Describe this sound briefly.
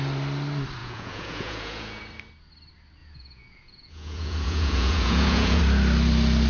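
Cars driving past one after another on a wet road: steady engine notes with the hiss of tyres on wet tarmac, the sound changing abruptly from car to car.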